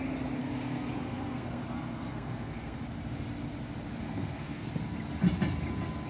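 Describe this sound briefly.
Ballast hopper cars of a work train being pushed slowly toward the listener by a diesel locomotive: a steady engine drone.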